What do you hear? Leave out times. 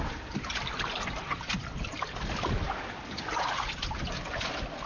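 Water sloshing and splashing in a wooden boat's flooded fish hold as live fish are grabbed out by hand, with scattered sharp knocks against the hull.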